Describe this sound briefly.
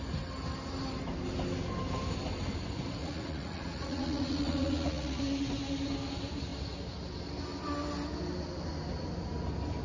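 MBTA HSP-46 diesel-electric locomotive with its MTU 16V4000 engine and bilevel coaches arriving.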